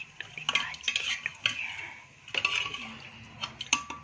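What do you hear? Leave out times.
A steel ladle clinking and scraping against a stainless steel bowl and pot as soup is ladled out, in a series of short, irregular clinks.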